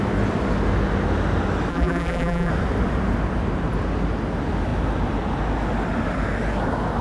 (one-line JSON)
{"title": "Blackfriars Bridge traffic and the faint river, Sea Containers House, Upper Ground, London, UK - Blackfriars Bridge traffic and the faint river", "date": "2022-05-16 12:55:00", "description": "A passing river taxi creates river waves barely audible above the traffic.", "latitude": "51.51", "longitude": "-0.10", "altitude": "3", "timezone": "Europe/London"}